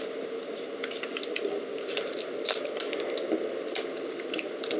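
Thin metal foil shielding being peeled back and crinkled by hand and tweezers: faint, scattered small crackles and clicks, a couple of sharper ones near the middle.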